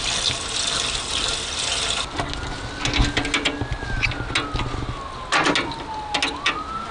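Scattered sharp clicks and knocks of hands working at the wiring under an old bulldozer's dashboard, the loudest about halfway through and again near the end. A faint siren wails slowly up and down in the background.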